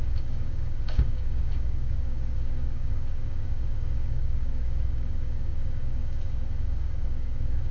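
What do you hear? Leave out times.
A steady low rumble throughout.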